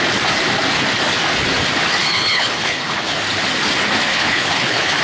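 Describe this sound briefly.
Hailstones mixed with heavy rain pelting a grass lawn and paved ground in a dense, steady clatter of small impacts.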